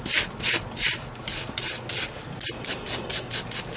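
Soft-bristled nail dust brush swept quickly back and forth over alcohol-sprayed natural fingernails. It makes a run of short swishes, about three or four a second, as the nails are brushed clean.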